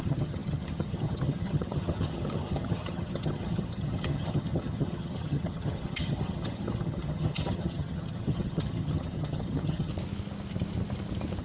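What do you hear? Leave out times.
Wood logs burning in an open fireplace: a steady low crackle with sharp snapping pops here and there.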